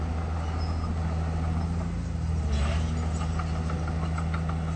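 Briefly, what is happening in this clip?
Heavy diesel engines of a crawler bulldozer and dump trucks running loud and steady, the engine note dipping and recovering briefly a few times as the load changes.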